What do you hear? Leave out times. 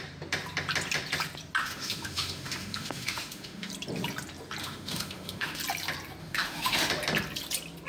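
Water sloshing and splashing in a filled bathroom sink as a hand rubs and scoops water over a kitten being bathed, in irregular splashes with drips.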